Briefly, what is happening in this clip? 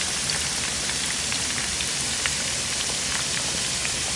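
Pork ribs frying in a pan of hot oil.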